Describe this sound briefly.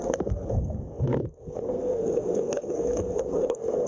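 Underwater sound picked up by a camera on a coral reef: a steady muffled rushing of water with many scattered short clicks and a faint steady high tone.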